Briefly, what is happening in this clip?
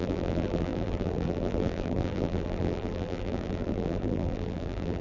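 Wind rushing and buffeting over the microphone of a vehicle driving along an open road.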